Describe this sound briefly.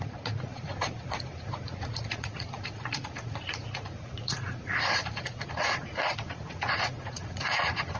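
Eating sounds: chewing and sips of spicy udon broth from a small bowl, with scattered short clicks, over a faint low hum.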